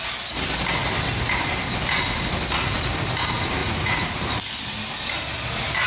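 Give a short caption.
CNC plasma cutting torch cutting slots in 4-inch square steel tube.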